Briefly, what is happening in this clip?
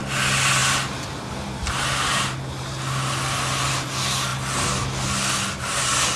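A long-handled concrete finishing float scraping over a freshly poured slab.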